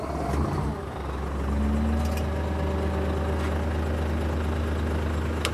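Water truck's diesel engine idling steadily just after start-up. Near the end there is a sharp click as the emergency stop is pressed, and the engine cuts out and begins to run down.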